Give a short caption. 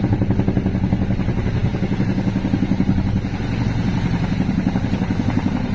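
CH-47 Chinook twin-rotor heavy-lift helicopter hovering close by: steady heavy rotor and turbine noise with a fast, even blade beat.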